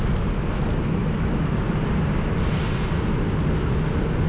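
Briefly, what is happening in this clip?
Wind rushing over a GoPro action camera's microphone while it rides on a moving bicycle, a steady noise that stays the same level throughout.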